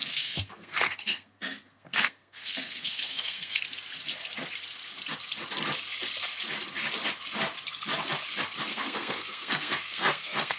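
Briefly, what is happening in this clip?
Bathroom sink tap running, water pouring into a plastic cup and splashing into the washbasin.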